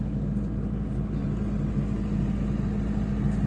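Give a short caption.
Kubota compact track loader's diesel engine idling steadily.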